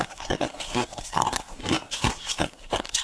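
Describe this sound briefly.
Chunks of freezer frost being bitten and chewed close to the microphone.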